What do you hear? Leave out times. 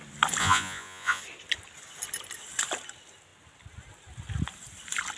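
Bare feet stepping through grass, with rustling, scattered soft clicks and a few low thuds.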